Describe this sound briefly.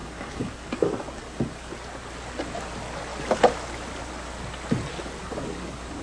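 Canoe paddles working in a shallow riffle: a few short splashes and knocks of the paddle strokes.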